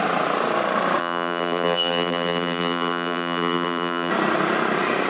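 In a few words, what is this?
motor vehicle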